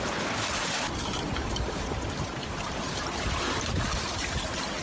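Seawater trickling and sloshing in a rocky tide pool, with a brief louder rush of water about a second in.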